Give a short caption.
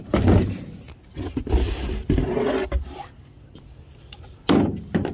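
Cardboard parts box being handled and opened, with a run of scraping, rubbing and knocks as a new plastic coolant reservoir is pulled out of it.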